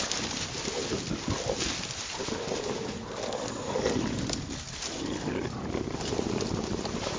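Low animal growling over a constant crunching rustle of dry leaves, as of a creature moving fast through the woods. The sound cuts off abruptly near the end.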